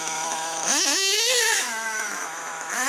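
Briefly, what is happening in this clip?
Two-stroke nitro glow engine of a 1/8-scale RC buggy (CRE Novarossi 528 in a Hyper 9), revving hard to a high whine and dropping back to idle again and again as the buggy is driven.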